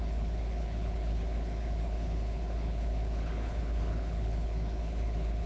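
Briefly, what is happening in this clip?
A heavy vehicle's engine running steadily at idle, a constant low hum.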